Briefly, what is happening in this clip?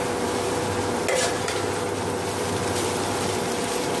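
A spoon stirring diced potatoes in a steel frying pan, knocking against the pan in a few sharp clinks.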